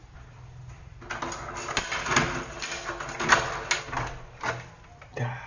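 A door being worked open: a few seconds of clicking and rattling from its lever handle, lock and latch, then a single dull knock near the end.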